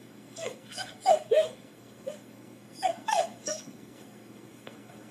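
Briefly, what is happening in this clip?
German Shepherd puppy whining in short, high-pitched whimpers, several in a row with pauses between them.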